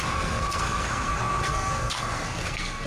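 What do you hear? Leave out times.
Vehicle engine idling, a steady low rumble with a thin steady whine.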